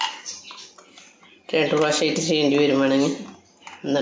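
A woman speaking briefly in the middle. Before that, a few faint knocks as pieces of cooked beetroot are dropped into a steel mixer-grinder jar.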